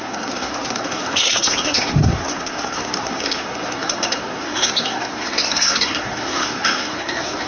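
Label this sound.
budgerigar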